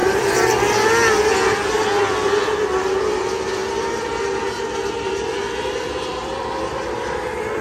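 Several 600cc micro sprint car engines running at high revs around a dirt oval, their high-pitched note wavering up and down as the cars go through the turns. The sound eases off through the middle as the pack moves away and swells again near the end.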